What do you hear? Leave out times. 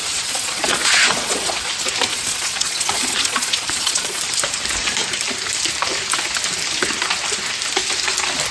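Wood fire crackling under pig's liver grilling on a wire rack.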